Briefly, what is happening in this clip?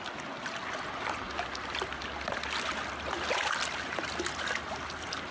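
Shallow creek water running over rocks and through a gold pan set in the current, with scattered small splashes.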